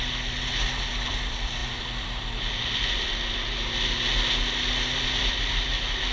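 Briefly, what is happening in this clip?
Honda CB400 Super Four's inline-four engine pulling under way. Its pitch climbs steadily.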